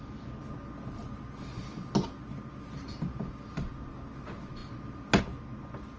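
A few sharp clicks and knocks, the loudest about five seconds in, over a steady low hum and a faint steady whine: handling noises of a lock strip install tool working a windshield's rubber locking seal.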